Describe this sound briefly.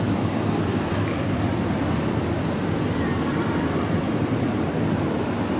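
City street ambience: a steady low traffic rumble, with faint voices of people on the sidewalk now and then.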